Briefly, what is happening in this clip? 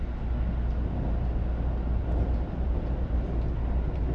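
Steady running noise of a Joban Line local electric train heard from inside the car: a deep, even rumble of wheels on rail.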